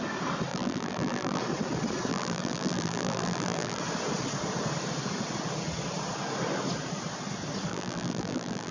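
Boeing 787-8 jet's two turbofan engines at taxi power, a steady rushing noise as the aircraft rolls past.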